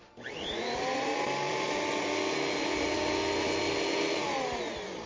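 Craftsman benchtop thickness planer switched on with no board in it. The motor and cutterhead whine up to speed in a fraction of a second, run steadily for about four seconds, then are switched off and spin down with a falling whine near the end.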